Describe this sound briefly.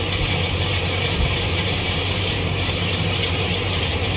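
Electric hair clipper running steadily, a constant buzzing hum with a faint knock or two as it works through the hair.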